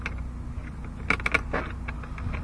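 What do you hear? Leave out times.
Light metallic clicks and taps of a bolt and hand tools being handled deep in a car's engine bay, over a steady low hum.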